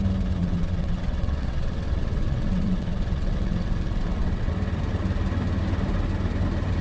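1926 Ford Model T's four-cylinder flathead engine running steadily at low road speed.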